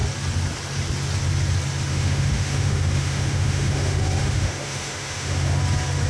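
Steady low rumble of wind buffeting the microphone, with water rushing past a pontoon boat under way. The rumble eases for about a second a little after halfway.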